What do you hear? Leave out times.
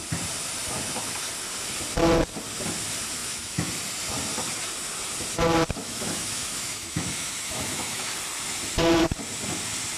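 Automatic foldable N95 mask-making machine running.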